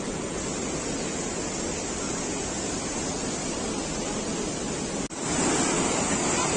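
Muddy floodwater rushing over a low concrete weir and through rocky rapids: a steady, loud rush of water. It cuts out for an instant about five seconds in, then comes back a little louder as the churning white water fills the picture.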